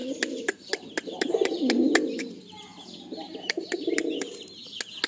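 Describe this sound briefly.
Pigeons cooing over and over in low, warbling phrases, with a dense run of sharp taps and clicks throughout and faint higher chirping.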